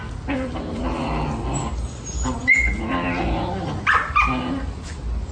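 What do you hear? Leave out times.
Young puppies play-fighting, with low growls and short sharp yips.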